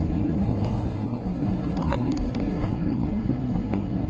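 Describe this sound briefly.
Turboprop engine noise inside the cabin of a small commuter plane taxiing after landing.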